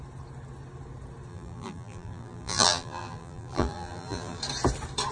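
A metal fork knocking and clinking against a stainless steel pan while tossing seasoned raw chicken pieces, in several separate knocks, the loudest about two and a half seconds in.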